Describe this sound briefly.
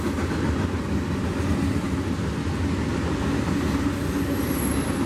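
Covered hopper cars of a freight train rolling past: a steady rumble of steel wheels on rail, with a few brief high wheel squeals.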